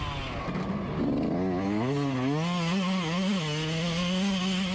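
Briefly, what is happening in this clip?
Yamaha YZ125's two-stroke single-cylinder engine, heard from on board, revving up and dropping back again and again as the rider accelerates, shifts and rolls off around the dirt track.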